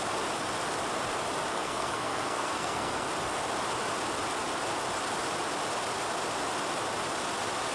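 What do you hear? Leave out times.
Heavy rain pouring down steadily: a dense, even hiss with no breaks.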